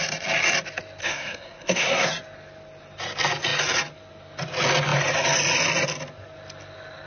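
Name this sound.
frost scraping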